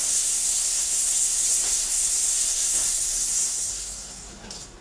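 Loud hiss of escaping compressed air that starts suddenly, holds steady for about three seconds, then fades away.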